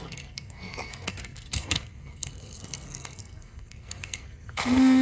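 Small toy construction vehicles handled and moved on a tabletop, with faint clicks and taps. Near the end a voice hums one steady note for about half a second.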